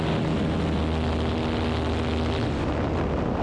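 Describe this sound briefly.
Loud, steady wind rushing over the microphone during a skydive.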